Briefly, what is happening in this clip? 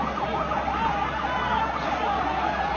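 The din of a large crowd of men shouting and calling out all at once, many voices overlapping, over a steady low hum.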